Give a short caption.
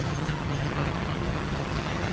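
Small waves washing onto a sandy beach in a steady wash of surf.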